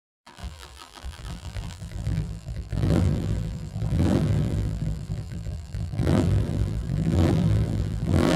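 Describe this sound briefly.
Motorcycle engine running and revved in a series of throttle blips.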